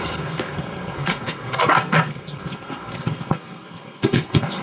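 Kitchen knife chopping through corn cobs onto a wooden chopping board: scattered sharp knocks, a cluster of them about two seconds in and another pair near the end.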